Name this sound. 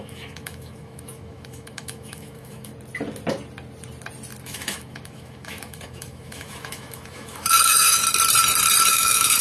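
pressure cooker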